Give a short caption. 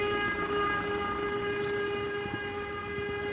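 A vehicle horn sounding.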